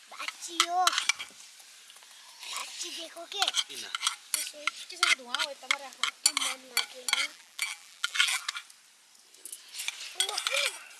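Metal spoons clinking and scraping against steel bowls, with slurping of hot food. Short pitched sounds come and go between the clinks.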